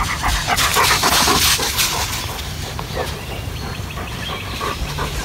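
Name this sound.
dog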